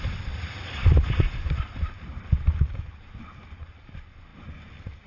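Downhill mountain bike at speed on a rough dirt trail: wind rushing over the microphone with the rumble and knocks of the tyres and suspension, heaviest about a second in and again near three seconds, then running quieter.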